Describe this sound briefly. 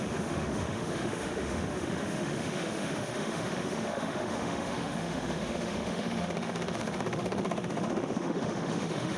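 Large military transport helicopter flying low overhead, its rotor and engines making a steady, continuous noise.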